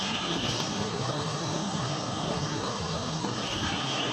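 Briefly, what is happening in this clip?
Roll-fed paper printing press running steadily as the printed web feeds over its rollers.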